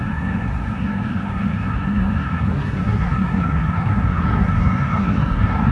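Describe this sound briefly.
Freight train rolling past at a distance, its wagon wheels on the rails making a steady rumble that slowly grows louder, with several steady high whining tones above it.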